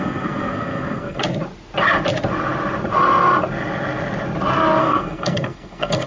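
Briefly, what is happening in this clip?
Cricut Maker cutting machine drawing a design with a pen.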